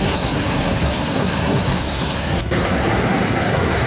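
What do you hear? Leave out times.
Hail and heavy rain pelting down, a dense steady hiss.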